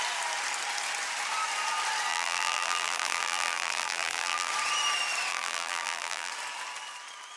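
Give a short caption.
Large concert audience applauding and cheering.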